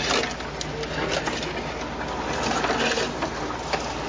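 Brush branches scraping, scratching and snapping along the body and windshield of a Jeep Wrangler as it crawls through dense growth, over the steady low running of its engine.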